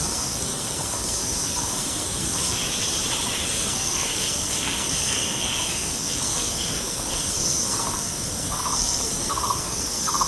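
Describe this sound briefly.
Forest insect chorus, a steady high-pitched buzz and trill.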